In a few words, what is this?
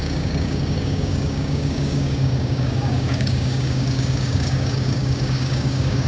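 crane engine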